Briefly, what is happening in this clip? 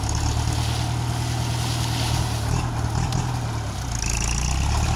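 Old John Deere tractor's engine running steadily as it works a hydraulic sugarcane grab loader.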